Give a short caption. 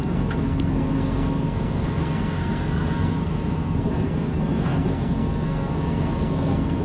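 CAT 336E excavator's diesel engine running steadily under work while its rake digs and sorts rocks, with occasional clunks and rattles.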